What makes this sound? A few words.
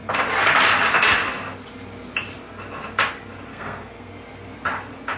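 dumbbell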